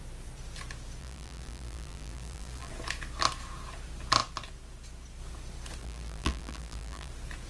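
Hands working black washi tape onto a paper planner page: a handful of short, sharp clicks and taps, most in the middle, over a low steady hum.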